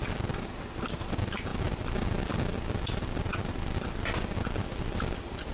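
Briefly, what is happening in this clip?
Pork belly grilling on an electric grill pan, its fat spitting in irregular sharp pops and ticks.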